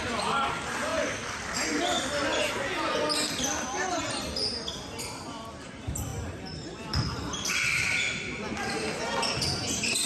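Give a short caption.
Basketball game on a gym's hardwood floor: balls bouncing, sneakers squeaking, and players calling out, all echoing in the large hall.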